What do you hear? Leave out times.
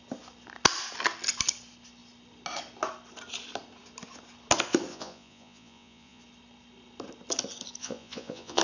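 Plastic battery compartment of an instax Wide 300 instant camera being opened and AA batteries pushed into its spring contacts: a scatter of sharp clicks and short clattering rattles of plastic and metal, in several bursts.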